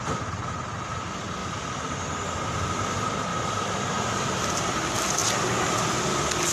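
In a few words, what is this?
truck engine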